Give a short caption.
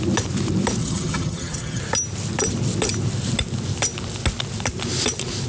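Hand-forged Viking-style fighting axe chopping into dead wood.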